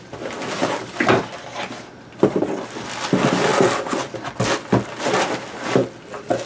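Bubble wrap and cardboard packing rustling and crinkling as it is handled in and out of a shipping box, with irregular crackles and short knocks of cardboard.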